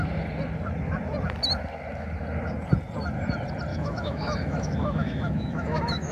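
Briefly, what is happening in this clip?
Waterfowl calling repeatedly.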